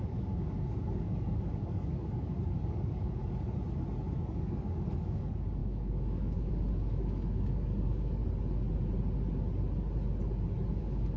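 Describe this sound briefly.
Steady drone inside the cabin of an Airbus A330 with Rolls-Royce Trent 700 engines: engine and airflow noise.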